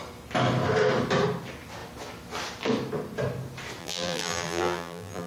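Plastic engine fuel tank being set down and shifted about on an aluminium mounting plate: a series of knocks and scrapes, the loudest near the end.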